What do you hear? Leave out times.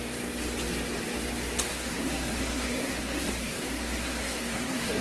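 Eating sounds: chewing and biting into crispy fried chicken, with a few sharp clicks, over a steady background hum.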